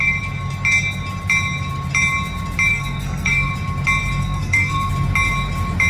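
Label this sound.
crossing bell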